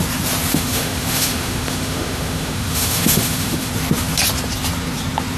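Scarlet macaw playing with a hand on carpet: a few faint, scattered clicks and rustles from its beak and feathers, over a steady low hum.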